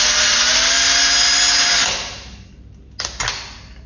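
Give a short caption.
Cordless drill running a bit through a drill guide into a broken stud, starting the centre hole.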